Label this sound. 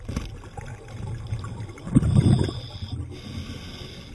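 diver bubbles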